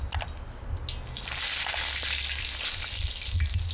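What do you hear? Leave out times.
Whole eggplants frying in hot oil in a wide iron pan over a wood fire.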